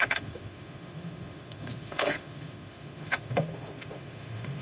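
Metal clicks and clinks of a folding Allen key set being handled against a steel wheel-and-axle set while the eccentric set screws are fastened: a few light clicks at the start, one sharp loud clack about two seconds in, and two lighter clicks a second or so later.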